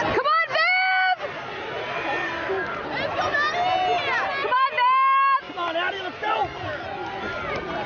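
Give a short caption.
Grandstand crowd cheering and shouting during a race, many voices at once.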